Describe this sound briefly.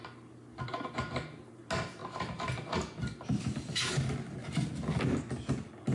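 Stainless-steel screw cap being twisted back onto a glass water bottle and the bottle handled.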